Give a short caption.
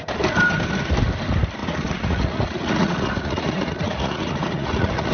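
A homemade wooden roller coaster car is hauled up its chain lift with a fast, steady clicking.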